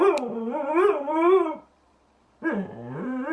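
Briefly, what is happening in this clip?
A husky howl-whining in five long, warbling calls with short pauses between them.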